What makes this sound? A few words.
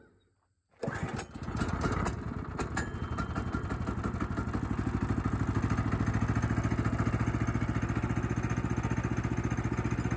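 small engine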